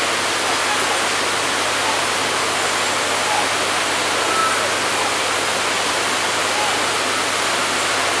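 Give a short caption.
Steady rushing of flowing water, an even noise that does not change.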